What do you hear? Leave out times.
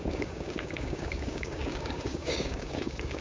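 Bicycle tyres rolling along a wet dirt-and-gravel road.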